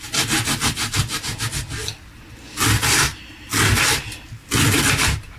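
Kitchen knife finely chopping an onion on a wooden cutting board: a quick run of rapid knife strokes for nearly two seconds, then three short bursts of strokes about a second apart.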